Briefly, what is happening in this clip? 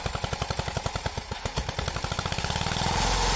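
Small engine of a homemade three-wheeled tractor with tall spoked steel wheels, running with a rapid, even chugging.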